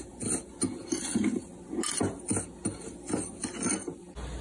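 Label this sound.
spoon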